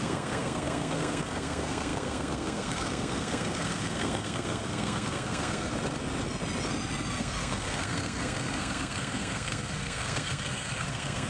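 Engines of a group of touring motorcycles riding slowly together at low revs, heard from one of the bikes, a steady drone whose pitch shifts a little.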